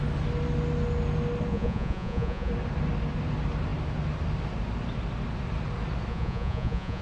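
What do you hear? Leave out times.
Diesel engine of a tracked excavator running steadily, its low hum rising and falling a little as it works.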